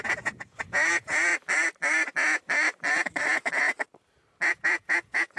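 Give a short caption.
Mallard duck call blown close by in hen quacks.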